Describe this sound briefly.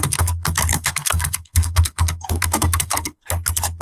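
Fast typing on a computer keyboard.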